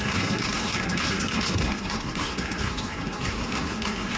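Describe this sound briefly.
Mechanical automaton running: a dense, rapid clicking and rattling of its moving parts over a steady low hum.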